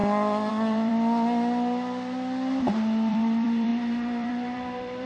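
Peugeot 106 S16 rally car's 1.6-litre 16-valve four-cylinder engine held at high revs under full throttle as the car drives away, its pitch climbing steadily. There is a short crack about two and a half seconds in, and the engine fades slowly as the car moves off.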